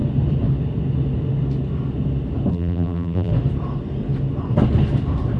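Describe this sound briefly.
Running noise of a Zentralbahn narrow-gauge passenger train heard from inside the carriage: a steady low rumble with a few sharp knocks from the wheels on the track.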